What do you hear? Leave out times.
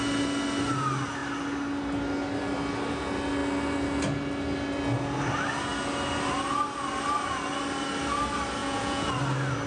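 Okuma LB15 CNC turning center running under power: a steady machine hum with a constant tone.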